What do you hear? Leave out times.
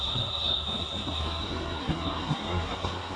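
West Midlands Railway Class 350 Desiro electric multiple unit running past, a steady rumble of wheels on rails with scattered short clicks and a steady high electric whine.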